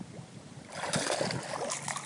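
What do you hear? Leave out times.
A dog wading and splashing through shallow pond water, with irregular splashes and sloshing.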